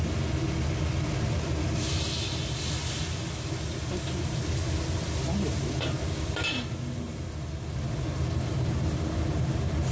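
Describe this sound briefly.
Tomato wedges sizzling steadily in hot oil in a wok, with two spells of louder hissing as water from a bowl is poured onto the hot pan. A few sharp metallic clinks from a metal spatula or the bowl against the wok.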